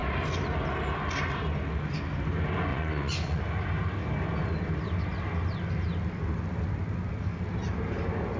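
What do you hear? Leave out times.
Steady low outdoor rumble.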